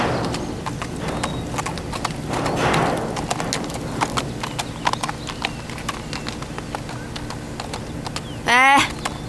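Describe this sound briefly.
Two horses walking on a dirt path, their hooves clip-clopping in a loose, uneven patter.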